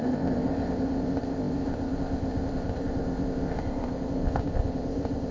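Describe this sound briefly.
Steady low road and engine rumble of a car driving at road speed, heard from inside the cabin.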